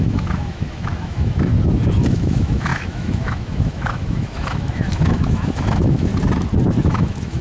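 A horse's hoofbeats on sand arena footing as it lands from a fence and canters on: repeated dull thuds in a loping rhythm.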